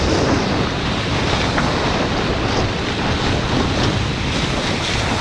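Steady rush of wind buffeting the microphone, mixed with water hissing and spraying off the hull of a Hobie 16 catamaran sailing fast.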